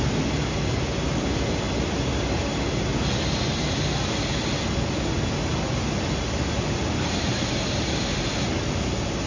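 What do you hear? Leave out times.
Steady low rumble and hum of machinery in a yarn-dyeing plant, with three brief spells of added high hiss.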